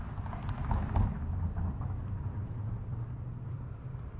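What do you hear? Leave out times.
Street traffic.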